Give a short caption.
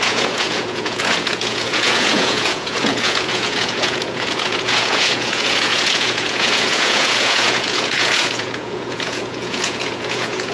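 Masking paper and masking tape being peeled off a truck cab and crumpled: irregular crinkling, rustling and tearing of paper.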